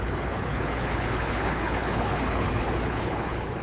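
Car driving: a steady low rumble of engine and road noise that eases slightly near the end.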